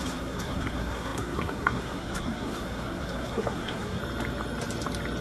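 Thick chicken masala sauce bubbling at a simmer in a wok, stirred with a wooden spatula, with small scattered pops and a single sharp tap about one and a half seconds in.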